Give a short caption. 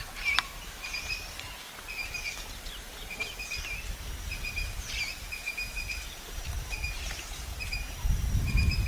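Wild birds calling: a short, high note repeated steadily.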